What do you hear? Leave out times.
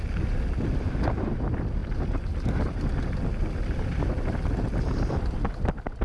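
Wind rushing over the action-camera microphone as a Scott Voltage mountain bike rolls fast down a dry dirt trail, with tyre noise and the bike rattling over bumps.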